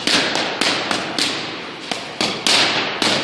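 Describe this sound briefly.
Boxing gloves striking focus mitts in quick combinations.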